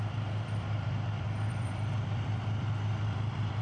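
Diesel semi truck engine idling: a loud, steady low drone that holds unchanged.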